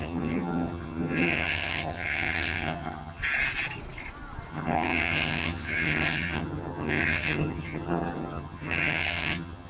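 Lion growling in a series of about eight harsh snarls, each under a second long.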